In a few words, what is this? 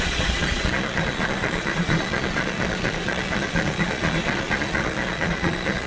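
steam engine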